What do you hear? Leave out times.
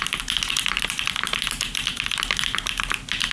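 Continuous fast typing on a TKD Cycle7 mechanical keyboard built with hand-lubed Gateron Cream Soda linear switches, a carbon fibre plate, case foam and GMK Grand Prix keycaps: a dense stream of keystroke clacks, broken by a few short pauses.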